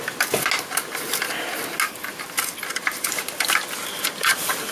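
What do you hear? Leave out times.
Parts of a 1:24 scale Audi R8 model car clicking and clattering in the hands as it is put together, with a small screwdriver working screws into the chassis underside.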